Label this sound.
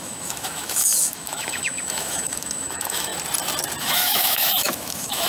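RC car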